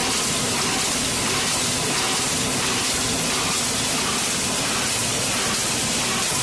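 A fully automatic 5-litre paint can body making line running at speed, its welder and can transfer machinery making a loud, steady mechanical noise with a faint hum underneath.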